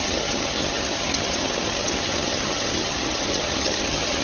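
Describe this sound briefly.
Bacon, onion and sliced mushrooms sizzling steadily in fat in an enamelled cast-iron Dutch oven.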